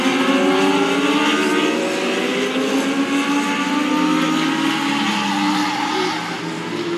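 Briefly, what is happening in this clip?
Legends race cars, running Yamaha motorcycle engines, racing past at full throttle. Several high-revving engines overlap, their pitches rising and falling as they pass.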